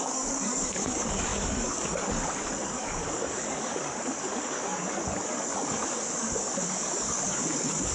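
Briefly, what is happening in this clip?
A river flowing, its water rushing steadily.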